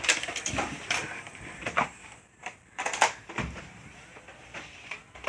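Scuffling and handling noise: irregular clicks, knocks and rustles of people moving about and handling toy Nerf blasters, with a quieter moment a little past halfway.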